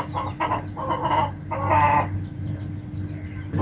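Hens clucking softly in a few short calls, the clearest about two seconds in.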